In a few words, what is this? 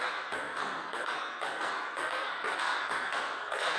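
table tennis ball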